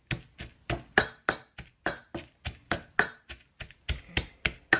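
Wooden pestle pounding roasted sesame, chilies, garlic and shallots in a clay mortar to make a chili paste, a steady rhythm of strokes about three a second.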